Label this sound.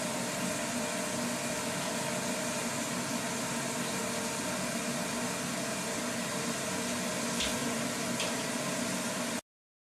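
machine hum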